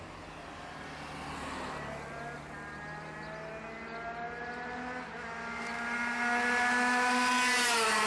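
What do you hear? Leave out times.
Tuned two-stroke HM moped engine, running a G.T. TPR 76 kit with a Mikuni TM 24 carburettor and a Yasuni R3 expansion exhaust, screaming at high revs as it accelerates in.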